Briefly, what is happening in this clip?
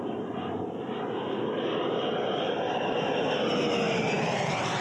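Electric ducted fan of a large RC jet, a JETFAN-120 PRO on a HET Typhoon motor, running at speed in flight with a steady rushing whine.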